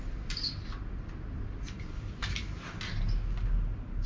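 A few light clicks and scrapes, with one short high squeak about half a second in, as a metal table saw top and a screwdriver are handled on a wooden board. A steady low hum runs underneath.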